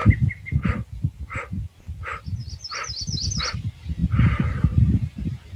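A person exhaling in 'bump breathing', pushing the breath out through pinched lips in a series of short, evenly spaced puffs, about one every two-thirds of a second.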